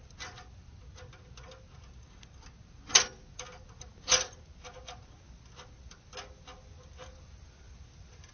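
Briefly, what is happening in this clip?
Channel-lock pliers clicking and scraping on the aluminum tubing of an air-conditioner coil as they grip and twist at a repair joint, testing whether it will pop off; the repair holds.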